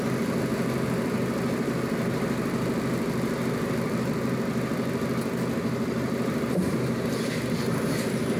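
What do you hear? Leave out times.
Garbage truck engine running steadily.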